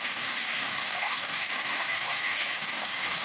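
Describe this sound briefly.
Small rock waterfall trickling and splashing steadily into a garden pond.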